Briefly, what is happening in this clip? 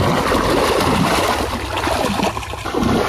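Shallow muddy water splashing and churning without a break as a person thrashes both hands through it, groping for fish by hand.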